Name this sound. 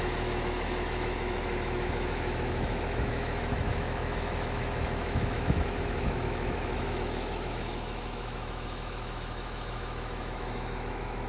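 excavator engine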